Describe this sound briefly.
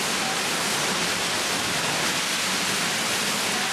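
Hurricane wind and heavy rain: a steady, dense rushing noise with no let-up as the storm lashes the trees.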